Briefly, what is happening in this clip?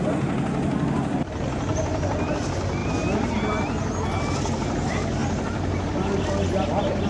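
Many voices talking over one another, with a steady low engine drone from a boat beneath them.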